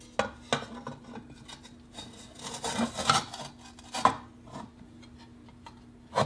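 Handling noises as a shiny reflector is fitted into a yellow pedestrian-signal housing: light scraping and rubbing of the reflector against the housing, with several sharp clicks and taps, the loudest about half a second in, near the middle and near the end.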